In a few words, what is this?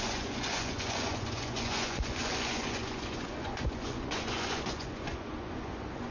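plastic packaging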